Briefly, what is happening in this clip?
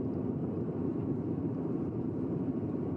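Moving car heard from inside the cabin.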